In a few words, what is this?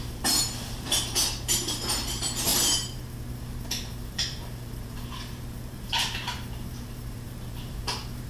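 metal clinks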